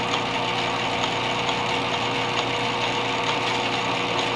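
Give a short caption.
Metal lathe running steadily while machining a small soft-steel bolt, its motor and gearing giving an unbroken hum with several steady tones.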